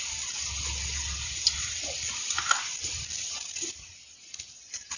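A steady rushing hiss, like running water, that drops away about four seconds in, with a few light clicks of a metal fork against oyster shells.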